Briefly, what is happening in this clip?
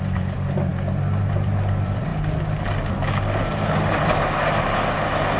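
Heavy excavator's diesel engine running steadily.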